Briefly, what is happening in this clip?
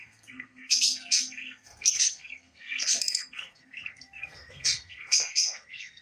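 Budgerigars chirping.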